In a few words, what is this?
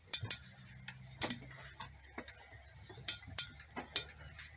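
clothes iron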